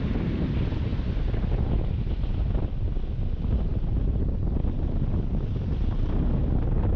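Strong wind buffeting the microphone, over waves washing onto a stony beach.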